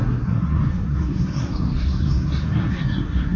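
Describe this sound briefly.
Wind rumbling on the microphone.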